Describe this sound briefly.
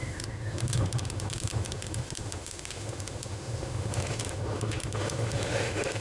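Wood campfire crackling, with frequent sharp pops and snaps over a steady low rumble of the flames. Birds are faintly audible behind it.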